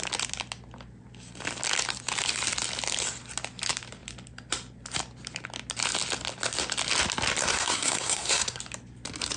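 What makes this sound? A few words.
paper wrapper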